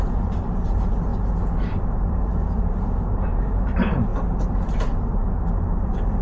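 Steady low vehicle rumble, like a train running, with scattered light clicks and one short sound falling in pitch about four seconds in.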